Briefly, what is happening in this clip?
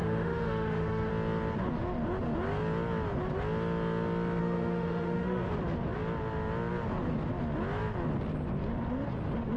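All-wheel-drive trophy truck's race engine running hard, its revs climbing and dropping over and over as the truck accelerates, shifts and lifts.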